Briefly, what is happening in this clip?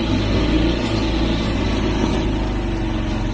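Gasoline walk-behind lawn mower running steadily while cutting tall, overgrown grass.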